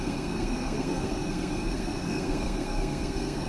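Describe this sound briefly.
Steady whooshing hum of a running kerosene fan heater, with a faint high whine over it.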